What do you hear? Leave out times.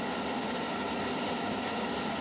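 Airbrush spraying compressed air and paint in a steady hiss, with two short dips in the hiss early on; this is a test spray on paper towel to check the thinness of freshly loaded paint.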